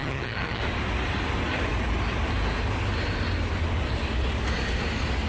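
Steady rumble of road traffic passing along a street.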